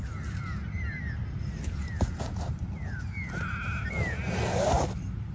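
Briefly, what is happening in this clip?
Small birds chirping over and over with short falling calls, above a steady low rumble.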